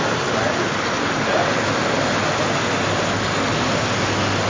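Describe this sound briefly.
Steady running noise of a 7.5 mm scale metre-gauge model electric train travelling along its track, heard as an even rushing hiss.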